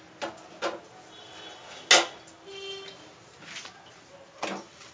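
Kitchen handling: four short sharp knocks and clatters of utensils or cookware, the loudest about two seconds in.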